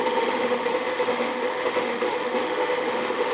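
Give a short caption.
Drill press running with a steady, unchanging hum as a number 32 drill bit bores into a blind dowel pin, at a spindle speed too slow for so small a bit.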